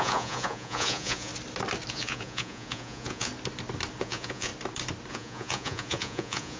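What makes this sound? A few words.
telephone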